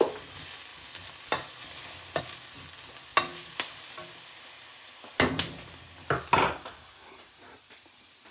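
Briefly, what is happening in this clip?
Sliced red onion and garlic sizzling in a frying pan while a metal spoon stirs them, clacking and scraping against the pan many times.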